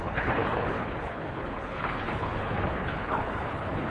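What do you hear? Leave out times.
Explosive demolition of two tall concrete chimneys.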